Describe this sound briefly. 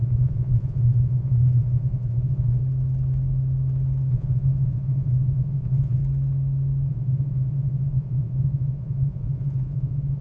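Ford Excursion's V10 Triton engine and exhaust droning inside the cabin while driving.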